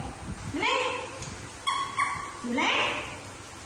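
Baby macaques calling: a few short coos that rise and fall in pitch, spaced about a second apart, with two brief squeaks in the middle.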